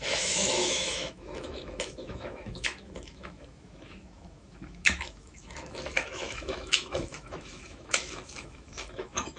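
Close-up wet eating sounds of rice and curry eaten by hand: squishing, chewing and lip smacks. Near the start there is a longer, hissing slurp-like sound lasting about a second, followed by many short irregular clicks.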